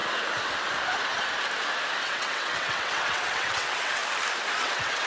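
Large theatre audience laughing and applauding in a steady wash of crowd noise.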